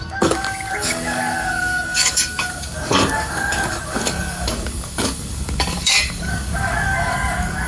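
A rooster crowing twice, each crow about two seconds long, the second trailing off downward at its end. Between them come a few sharp clanks of metal cookware, the loudest about six seconds in.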